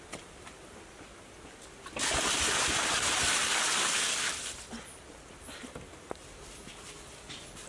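Water poured from a pot splashing onto the concrete floor of a newly built pool: a steady gush starting about two seconds in and lasting about two and a half seconds.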